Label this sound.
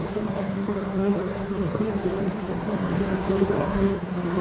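bees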